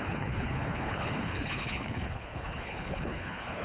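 Wind buffeting the microphone over the wash of breaking surf on a beach.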